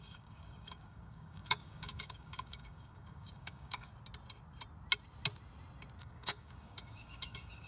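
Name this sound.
wrench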